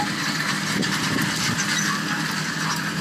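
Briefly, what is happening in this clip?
Fendt 828 Vario tractor's diesel engine working under load while pulling a five-furrow Kverneland reversible plough through the ground.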